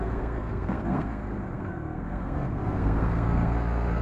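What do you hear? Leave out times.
Off-road dirt bike engine ridden on a rough trail, its revs rising and falling again and again as the rider shifts and throttles on and off.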